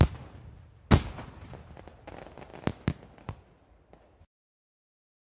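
Fireworks: two loud bangs about a second apart, followed by a few lighter pops and crackling that die away.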